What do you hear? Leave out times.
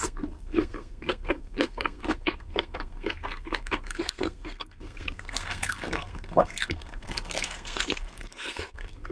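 Close-miked eating sounds of a person biting into and chewing a burger and french fries: a dense, continuous run of short crunches and clicks.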